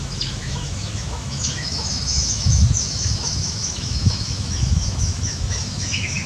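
Birds chirping, with a rapid high trill starting about one and a half seconds in and lasting a few seconds, over a steady low rumble with a couple of soft thumps.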